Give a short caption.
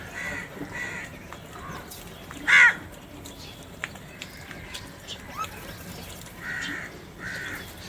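House crows cawing.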